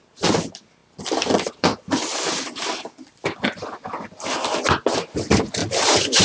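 Cardboard boxes and packing being handled: irregular rustling, scraping and light knocks of cardboard against cardboard as an inner box is pulled out of a shipping carton.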